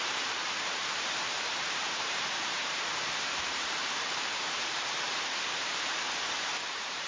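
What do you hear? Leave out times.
Steady rain falling as a dense, even hiss with no separate drops or thunder.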